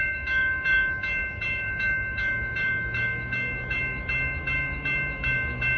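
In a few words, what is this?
crossing bell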